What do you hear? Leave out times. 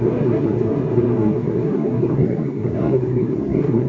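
Passenger train running at speed, heard from inside a carriage: a steady rumble of wheels on rails, broken by occasional sharp clicks and knocks.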